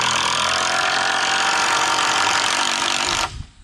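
Power drill driving a screw into a wooden 2x6 framing beam, running steadily under load, then stopping suddenly about three and a half seconds in.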